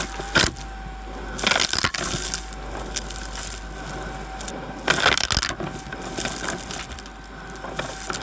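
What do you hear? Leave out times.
Vacuum cleaner running with a steady motor whine while its crevice tool sucks up fluff and small debris from carpet; bits and coins crackle and rattle up the hose in loud irregular bursts.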